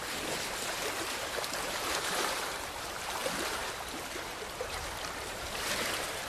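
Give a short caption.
Steady flowing water, like a stream.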